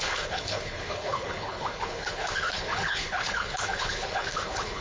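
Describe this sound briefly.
Guinea pigs chewing and tugging at fresh corn husks.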